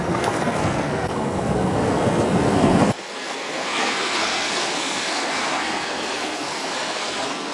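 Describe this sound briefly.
Waves of a rough Black Sea washing against the pier and shore, with wind buffeting the microphone.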